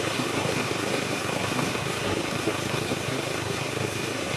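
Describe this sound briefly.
Kawasaki Ninja 300's parallel-twin engine running under way.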